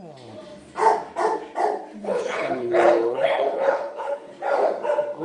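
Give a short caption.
A dog vocalizing in bursts with short pauses: short barks mixed with longer calls that bend up and down in pitch.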